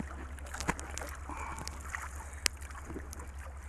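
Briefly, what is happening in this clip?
Wind and choppy water around a small outrigger fishing canoe: a steady low rumble with scattered light knocks and clicks as the line to a fish trap is hauled in over the bow.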